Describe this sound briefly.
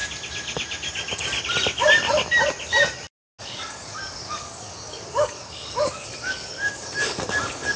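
Chickens and other birds calling: many short, overlapping clucks and chirps.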